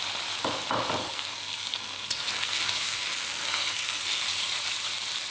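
Chicken pieces sizzling in hot oil in a wok, a steady high hiss. A couple of short knocks come about a second in as the chicken is stirred with a spatula.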